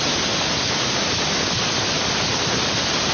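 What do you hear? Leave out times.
Top Fuel dragster's supercharged nitromethane-burning Hemi V8 running during its pit warm-up at a steady pace, with no revving, heard as a loud, even rush of noise.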